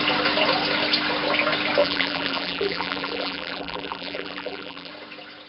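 Aquarium water trickling and bubbling, with a steady low hum under it; the sound fades out over the last three seconds.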